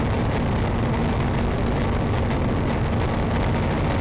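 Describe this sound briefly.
Airbus A320's jet engines heard from inside the cabin during the take-off run.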